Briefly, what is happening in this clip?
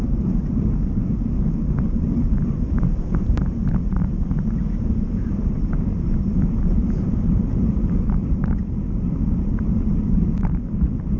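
Wind rushing over the microphone of a camera mounted on a moving road bike's handlebars, a steady low rumble mixed with road and traffic noise, with scattered sharp clicks from the bike or road surface.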